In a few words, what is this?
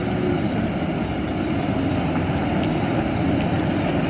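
vehicle horn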